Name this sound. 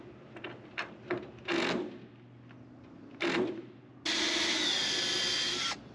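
drill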